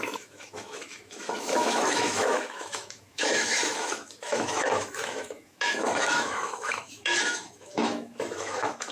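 Black spatula stirring thick chicken marinade in an aluminium pot, scraping and knocking against the pot's sides and bottom in repeated strokes about once a second.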